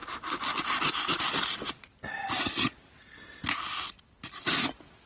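A blade scraping and cutting through a thick white foam disc to widen its centre hole. It makes a quick run of short strokes for about two seconds, then a few slower, separate strokes.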